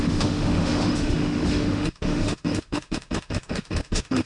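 Shop room tone with a faint steady hum. About two seconds in, the audio starts breaking up: the whole sound cuts out and comes back several times a second, a stuttering dropout in the streamed sound.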